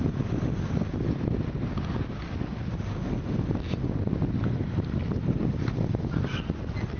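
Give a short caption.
Wind buffeting the camera's built-in microphone: a steady, fluctuating low rumble.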